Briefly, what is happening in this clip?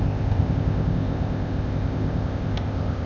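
Low, steady rumble of a car's engine and tyres heard from inside the cabin while driving, with a few faint clicks.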